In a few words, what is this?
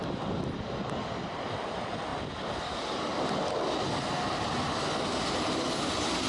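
freight train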